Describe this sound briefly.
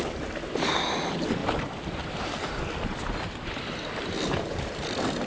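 Wind buffeting the microphone over steady lapping of choppy water against a personal watercraft's hull.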